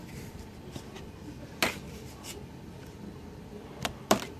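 A few short, sharp clicks or taps against quiet room tone: one about two seconds in, then two close together near the end.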